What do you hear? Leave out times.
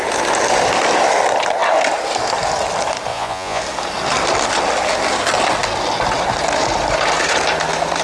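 Skateboard wheels rolling over rough concrete and asphalt, with frequent clacks and knocks of the board as riders pop and land tricks.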